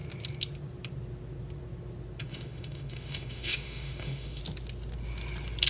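Close handling noise: scattered small clicks and rustles, the sharpest about three and a half and five and a half seconds in, over a steady low hum.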